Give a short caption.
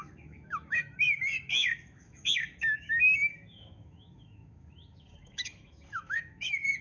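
Oriental magpie-robin (kacer) singing: loud bursts of rapid, varied whistled and harsh notes, broken by short pauses.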